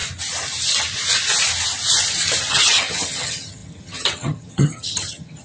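Printed paper sheets rustling and sliding as they are handled and turned over, followed by a couple of soft knocks near the end.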